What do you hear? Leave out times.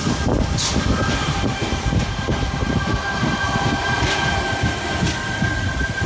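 Sydney Trains Tangara electric train running slowly into the platform.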